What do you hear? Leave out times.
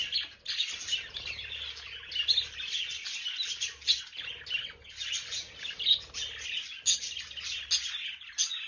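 A flock of budgerigars chirping and chattering continuously, many birds calling over one another in a dense stream of short, sharp calls.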